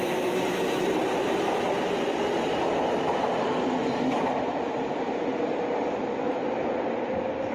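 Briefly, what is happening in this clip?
Subway train pulling out: the whine of its electric traction motors climbs steadily in pitch as it gathers speed, over the rumble of the wheels on the rails.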